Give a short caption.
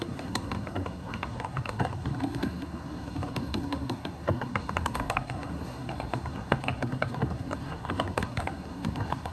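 Continuous typing on a Keychron K6 mechanical keyboard with Gateron Milky Yellow linear switches lubed with Krytox 205G0, set on a desk mat: a dense, steady run of keystrokes.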